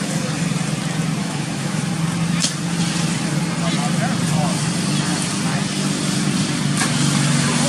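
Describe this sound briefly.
People talking over a steady low motor hum, with a couple of sharp clicks.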